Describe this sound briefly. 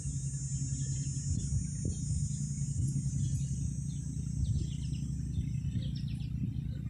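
Backyard birds chirping in short calls.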